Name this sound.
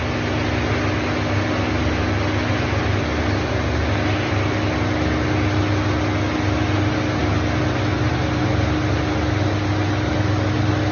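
machine hum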